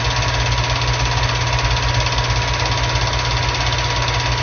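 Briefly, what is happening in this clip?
An 8mm film projector running: the steady, fast mechanical clatter of its film-advance mechanism, unchanging throughout, with a faint steady high tone.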